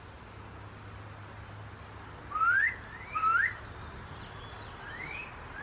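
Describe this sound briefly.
A songbird singing short, clear, rising whistled notes in pairs: three pairs, the last pair fainter.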